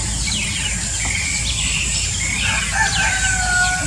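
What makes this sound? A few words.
rooster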